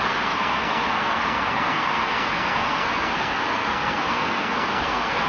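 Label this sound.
diesel locomotive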